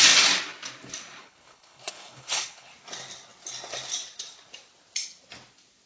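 Handling noise: irregular scraping and rattling in several bursts, the longest and loudest about half a second to a second in, then shorter ones.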